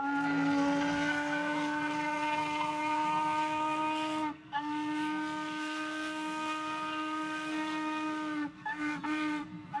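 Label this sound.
steam whistle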